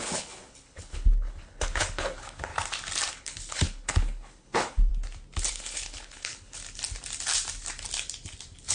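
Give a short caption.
Plastic wrapper of a trading-card pack crinkling and tearing as it is opened by hand, in irregular bursts, with a few low thuds of things set down on the table.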